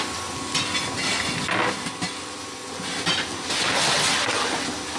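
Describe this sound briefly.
Semi-automatic fly ash brick making machine in operation: a steady hum from its motor and pump with irregular metallic clanks and knocks as the mould and press work through a cycle.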